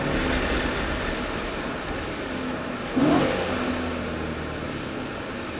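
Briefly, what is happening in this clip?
BMW E92 M3's 4.0-litre V8 through its M Performance Inconel exhaust, heard from outside the car while driving at part throttle, the note easing off gradually.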